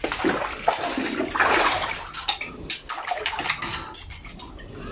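Shallow muddy water sloshing and splashing around a person wading and poking a thin metal hook among submerged stones, with a few sharp clicks about halfway through; it quietens near the end.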